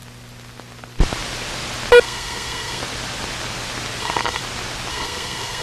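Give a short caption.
Old film optical soundtrack running over the countdown leader.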